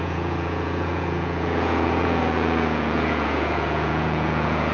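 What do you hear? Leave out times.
Mercedes Unimog U1700L truck's six-cylinder diesel engine pulling steadily in four-wheel drive over a rough dirt track.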